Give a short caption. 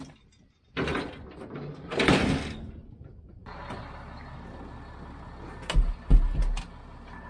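Knocks and clatter of an aluminium laser level tripod and its hard plastic case being loaded onto a pickup truck's seat through the open door, with sharp thumps late on. A steady low hum.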